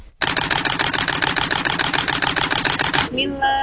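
A rapid, even mechanical clatter of about ten clicks a second runs for about three seconds and then stops abruptly. Near the end a voice begins a held, chanted phrase.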